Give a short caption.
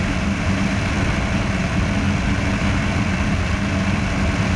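Honda motorcycle engine running at a steady highway cruise, one even tone with no revving, mixed with wind and road noise as heard from a rider's chest-mounted GoPro.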